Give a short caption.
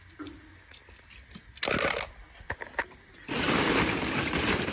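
Hollow plastic ball-pit balls clattering.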